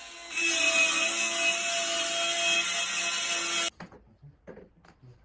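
Compact router on a circle-cutting jig cutting a circular groove in walnut plywood: a steady motor whine that grows much louder about half a second in, then cuts off abruptly. Faint knocks and rubbing of wood panels being handled follow.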